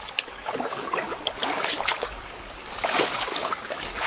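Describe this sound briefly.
Shallow stream water splashing as a wading person jabs a stick into it, with several sudden splashes over a constant trickle.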